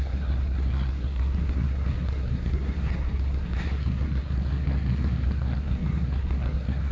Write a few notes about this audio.
road construction, Standing on the roadside